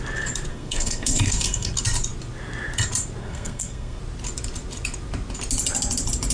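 Computer keyboard being typed on: quiet runs of keystroke clicks, thinning out in the middle and coming thickest near the end.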